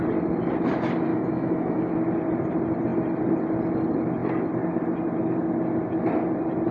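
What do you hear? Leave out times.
A steady mechanical hum, as from a running engine or machine.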